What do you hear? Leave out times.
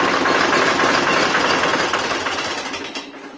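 Cold start of a UTB Universal 445 DT tractor's diesel engine.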